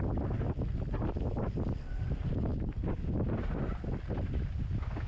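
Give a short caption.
Wind rushing over the microphone while a mountain bike rolls fast down a loose gravel trail, the tyres crunching and the bike rattling over stones.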